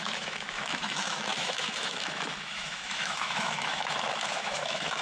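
Drifting river ice during the spring breakup: broken floes and small pieces knock and scrape together, giving an irregular crackling and clinking over a hiss of moving water.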